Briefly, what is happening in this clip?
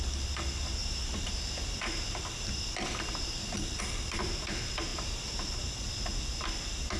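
Irregular light metal clicks and ticks of a hand tool working a stuck, rounded-off threaded part loose on a Cat D3C dozer's pilot control joystick, over a steady low hum.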